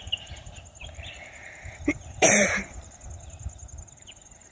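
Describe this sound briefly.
Leaves and branches rustling as a man hauls a crab-bait string line up through dense riverbank bushes.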